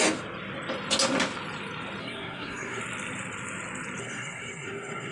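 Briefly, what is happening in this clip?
Metal ladle clinking against the rim of a metal cooking pot a few times while stirring simmering broth, over a steady hiss.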